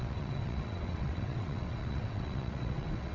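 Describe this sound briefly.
Steady engine and airflow noise inside a private jet's cockpit in flight, recorded on a phone.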